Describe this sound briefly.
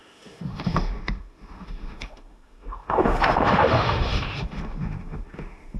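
A brief splash of water at the canoe's side as a released smallmouth bass swims off from the hand.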